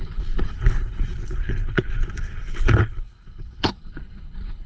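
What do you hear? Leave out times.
A graziella folding bicycle rattling and jolting down a rough, muddy dirt trail, with wind buffeting the camera's microphone. Several sharp knocks from the bike hitting bumps stand out.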